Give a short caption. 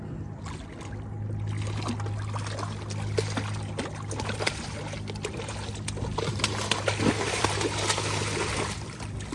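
A small blue catfish splashing at the water's surface as it is reeled in alongside the boat.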